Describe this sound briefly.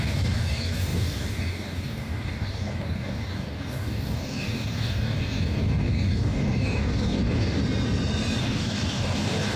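Union Pacific double-stack container train rolling past, its steel wheels on the rails giving a continuous rumble that swells and fades as the well cars go by.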